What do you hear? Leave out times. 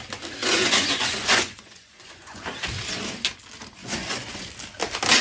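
Squeegee dragging ink across a silkscreen mesh in several scraping strokes.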